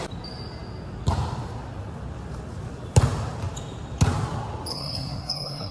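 A volleyball being struck four times during rallies, each hit a sharp slap that echoes in a large gymnasium.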